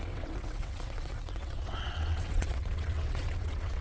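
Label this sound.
wind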